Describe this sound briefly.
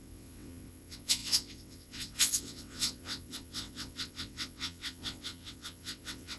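A 5/16 bolt and washer being threaded by hand into the centre of a belt pulley: a few sharp metal clicks as it is set in place.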